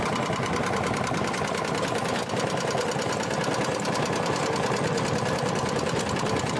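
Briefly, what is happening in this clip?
1957 Mead Mighty Mouse mini dozer's Wisconsin air-cooled engine running steadily at one speed, its exhaust a fast, even train of pops.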